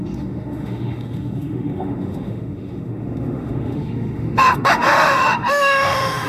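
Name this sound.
rooster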